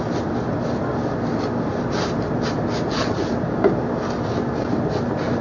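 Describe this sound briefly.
Plastic sheeting rubbing and scraping against cured expanding foam as it is worked loose from the mould, with a few sharp crackles scattered through.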